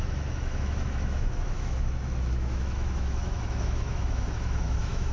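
Truck engine running with a steady low rumble, heard from inside the cab while driving on a dirt road.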